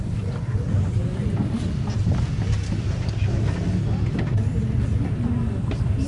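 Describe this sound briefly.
Indistinct background voices of people talking, over a steady low hum.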